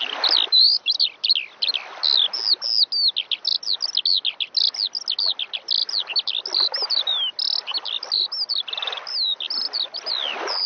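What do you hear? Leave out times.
Birdsong: a dense, continuous chorus of rapid chirps and twitters from many small songbirds.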